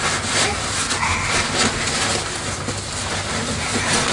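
Disposable nappies and the fabric of a diaper bag rustling as the nappies are pushed into the bag, a soft, scattered rustling with small handling clicks.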